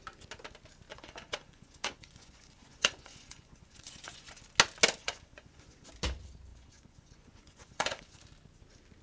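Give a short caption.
Plastic hamster exercise balls, each with a hamster running inside, rolling and knocking into one another and into furniture: irregular sharp plastic clacks with softer rattling in between.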